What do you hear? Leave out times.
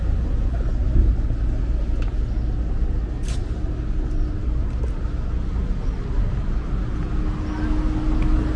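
Town-centre street traffic: a steady low rumble of engines.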